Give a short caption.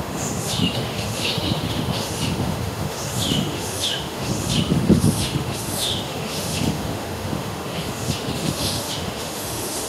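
Wild birds singing and chirping in the trees: many short, quickly falling high calls, one after another.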